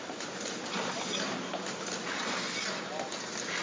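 Doner kebab paper box forming machine with heat sealing running: sharp mechanical clicks and knocks several times a second over a steady low hum.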